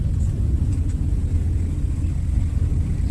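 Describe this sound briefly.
Steady low rumble.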